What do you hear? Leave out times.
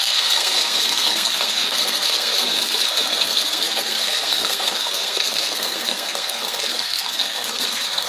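A teler pitha, a Bengali oil-fried cake of rice-flour batter, sizzling and bubbling in hot oil in a wok. It is a steady, even hiss that slowly dies down as the cake browns.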